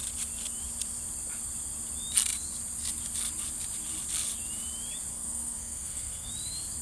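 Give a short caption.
Outdoor ambience: a steady, high-pitched insect drone.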